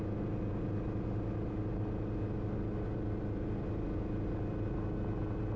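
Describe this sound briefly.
Hughes 269C (Schweizer 300C) helicopter in low-level cruise, heard from inside the open-view cockpit. Its four-cylinder Lycoming piston engine and rotor make a loud, steady drone with a constant pitch.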